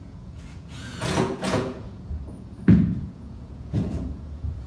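Large window frame being shifted in its rough opening: a drawn-out scrape about a second in, a sharp knock just before three seconds, then a lighter knock.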